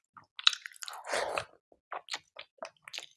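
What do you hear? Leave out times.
Close-miked chewing of a chicken curry meal.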